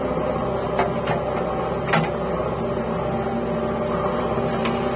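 JCB 3DX backhoe loader's diesel engine running steadily under load as the backhoe digs and lifts a bucket of earth, with a few short clanks about one and two seconds in.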